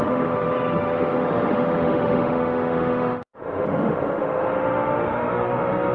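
Yamaha RX two-stroke single-cylinder motorcycle engine running steadily at cruising speed, heard from the rider's seat with wind and road noise; the bike runs an inbuilt expansion-chamber exhaust. The sound cuts out for an instant about three seconds in, and then the engine note slowly climbs.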